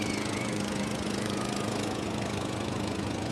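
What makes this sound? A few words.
motor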